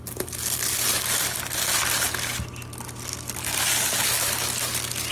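Thin clear plastic bag crinkling as the kitchen scale wrapped in it is lifted from its box and handled, in two spells with a short lull near the middle, stopping abruptly near the end.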